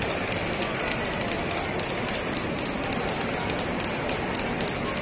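Skipping ropes ticking on a hard floor in a quick, steady rhythm, with several ropes going at once, over the murmur of a crowd in a large echoing hall.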